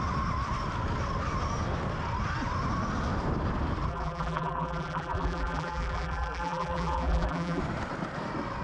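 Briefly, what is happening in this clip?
Dirt bike engine being ridden, its revs rising and falling again and again as the throttle opens and closes.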